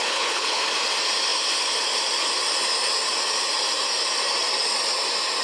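Theme-park ride steam effect venting with a loud, steady hiss.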